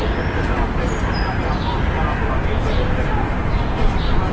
Wroclaw, Old Town district, backyard - downtown backyard
sounds coming from many open windows in the apartment building, people listening to the radio, having dinner, cleaning windows
Wrocław, Poland, May 2012